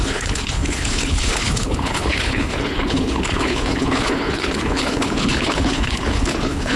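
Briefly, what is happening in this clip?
Mountain bike ridden fast over rough dirt singletrack: tyres on the trail and the bike's chain and parts rattling and clattering over the bumps. The Box nine-speed drivetrain is sitting between gears after the rear derailleur was smashed on a log, and the rider says it doesn't sound good.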